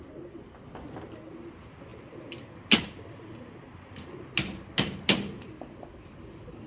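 Pigeons cooing softly, broken by four sharp knocks or taps, the first and loudest about two and a half seconds in and the other three close together a second and a half later.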